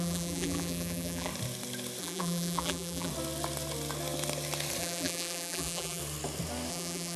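Onion sizzling in hot olive oil in a stainless steel stockpot, stirred with a wooden spoon: a steady frying hiss with occasional clicks of the spoon against the pot.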